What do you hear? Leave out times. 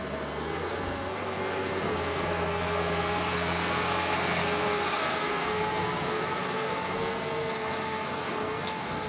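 Ford 8830 tractor's six-cylinder turbo diesel working under load, pulling a tine cultivator deep through the soil.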